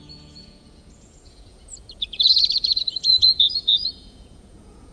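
A small songbird singing a quick twittering phrase of rapid high chirps, lasting about two seconds and starting a couple of seconds in, over faint outdoor background.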